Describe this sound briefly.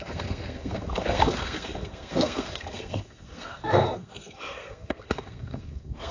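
Water sloshing and splashing around a kayak, with wind buffeting the microphone; the noise swells irregularly.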